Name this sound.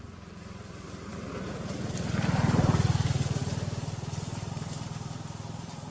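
vehicle engine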